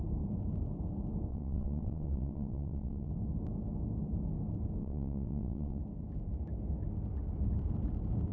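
Steady road noise inside a sedan's cabin while driving at expressway speed: tyre and engine rumble, with a few faint clicks.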